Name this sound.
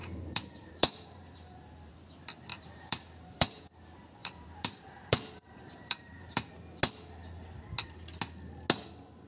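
hammer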